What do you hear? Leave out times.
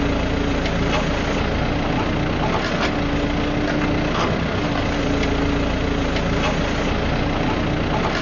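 Truck engine idling sound.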